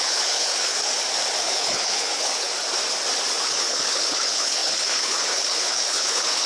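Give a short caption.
Mountain river rushing and splashing over boulders in a steady flow of white water.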